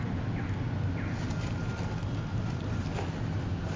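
Steady low wind rumble on the microphone outdoors, with a few faint short high chirps in the first second or so.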